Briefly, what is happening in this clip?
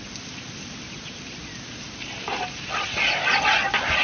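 Food sizzling and frying in a hot wok over a wood fire.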